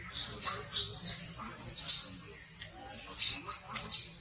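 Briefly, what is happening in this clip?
Birds chirping.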